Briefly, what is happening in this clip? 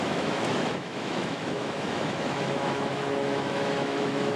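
Aircraft engines running loud and steady, mixed with wind buffeting the microphone.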